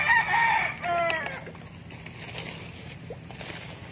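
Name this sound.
rooster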